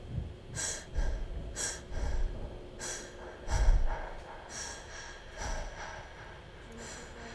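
A person breathing heavily in and out, roughly one breath a second, with the loudest breaths near the start and about three and a half seconds in.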